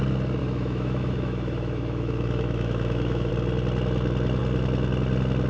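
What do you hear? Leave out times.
A heavy vehicle's engine sound running steadily, dubbed over the silent toy trucks.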